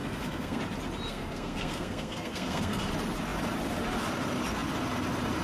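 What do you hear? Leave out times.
Bus running along a highway.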